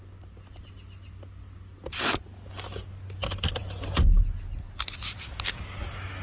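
Handling noises in a car's center console: a knock about two seconds in, then a loud thump about four seconds in as the console lid is shut, followed by a few smaller clicks. A bird chirps faintly about half a second in, over a steady low hum.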